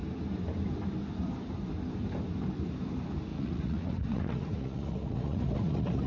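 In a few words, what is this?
dishwasher pump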